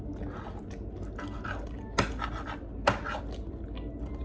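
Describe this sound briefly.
Metal spoon scraping and clinking against a plate as food is scooped up.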